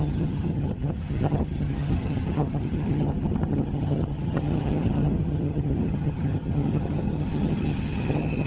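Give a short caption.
Wind rushing over the microphone of a moving bicycle, with traffic rumble from the road.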